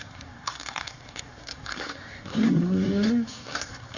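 Crunchy biting and chewing of raw green vegetables, small Thai eggplant among them, as a run of sharp irregular crunches. A short hummed voice sound comes about halfway through.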